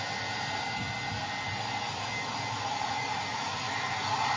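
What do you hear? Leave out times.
Handheld hair dryer running steadily on a dog's coat: a constant rush of blown air with a thin, steady whine from the motor and fan.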